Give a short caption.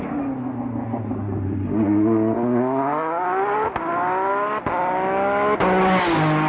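Peugeot 208 T16 Pikes Peak's twin-turbo V6 accelerating hard uphill, its pitch climbing and dropping back with each quick upshift.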